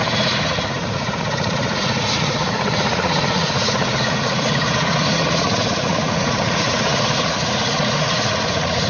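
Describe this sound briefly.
Mil Mi-17 helicopter's twin Klimov TV3-117 turboshaft engines and main rotor running at lift-off power, with a steady high turbine whine over the rotor noise.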